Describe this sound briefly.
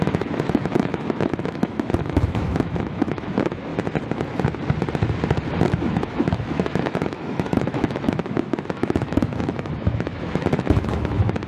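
Fireworks display going off in a dense, unbroken barrage.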